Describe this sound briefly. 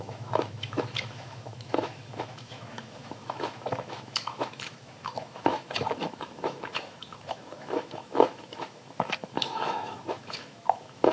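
Close-miked biting and chewing of black grapes pulled from a bunch: a dense run of short crunches and clicks, some louder bites standing out.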